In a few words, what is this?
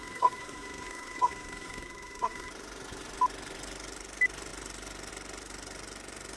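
film projector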